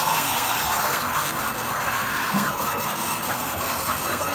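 Water hissing steadily from a handheld shower sprayer onto a cat's head and back. It cuts off suddenly just after the end.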